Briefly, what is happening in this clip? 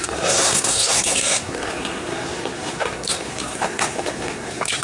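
Close-miked eating of forkfuls of chow mein noodles: wet chewing and lip smacks with many small clicks, and slurps of noodles.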